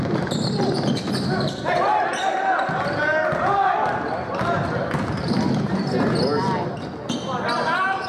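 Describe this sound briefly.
Basketball game in a gymnasium: a ball bouncing on the hardwood court, over indistinct voices of players and spectators echoing around the large hall.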